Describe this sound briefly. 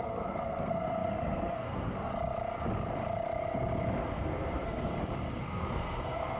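Yamaha dirt bike engine running as the bike is ridden along a trail.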